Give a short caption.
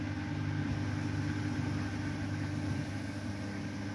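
Beko WTK104121W front-loading washing machine spinning, a steady motor hum with a fixed whine.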